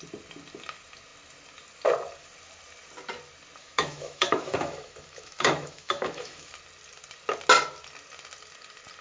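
Chopped onions sizzling in hot oil in an aluminium pot, with a wooden spoon scraping and knocking against the pot as they are stirred, in several separate strokes. The loudest stroke, about seven and a half seconds in, leaves the pot ringing briefly.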